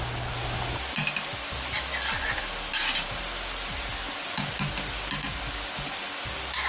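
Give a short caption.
Metal wok ladle clinking and scraping against the wok and a china plate in short, scattered strokes as saucy hamburg steaks are served out. A steady kitchen hiss runs underneath.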